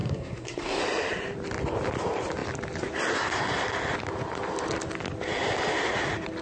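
Footsteps and handling noise on ash-covered, burnt ground, with scattered small crunches and clicks. A person breathes audibly in a few long breaths, the loudest about two and a half seconds in and another near the end.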